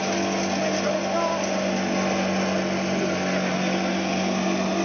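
Small chopper-and-grinder machine running at a steady high speed with a constant hum while leaves are fed into its hopper.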